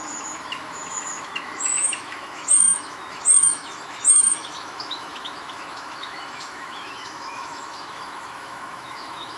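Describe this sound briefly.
Small birds chirping and calling throughout over a steady background noise.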